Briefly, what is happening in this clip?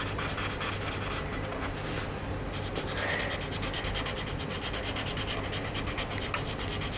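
Felt-tip marker rubbing back and forth on notebook paper as daisy petals are coloured in blue, a steady rubbing with a few small clicks.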